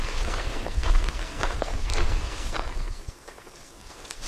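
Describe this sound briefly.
Hikers' footsteps on a dirt mountain trail, irregular steps and scuffs.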